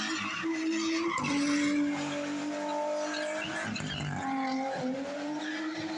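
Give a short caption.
A drift car's engine held at high revs while its rear tyres skid and screech as it slides sideways through a drift. The revs drop and climb back a few times as the driver works the throttle.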